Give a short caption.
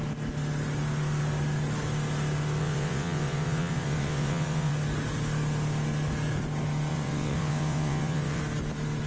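Speedboat engine running loudly and steadily at a constant pitch under way, with a steady rushing noise over it.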